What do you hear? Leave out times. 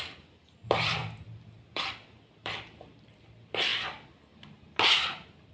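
A fork scraping and knocking against a plate while fried instant noodles are lifted and tossed to mix them.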